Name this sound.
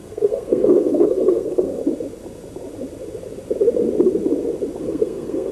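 water bubbling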